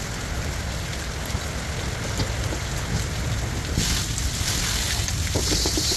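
Water from a garden hose spray nozzle hissing onto a soapy carbon steel wok as it is rinsed; the spray gets louder about three and a half seconds in.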